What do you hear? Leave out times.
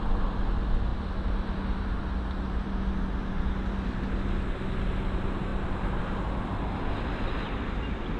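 Airliner engines running on the airfield: a steady noise.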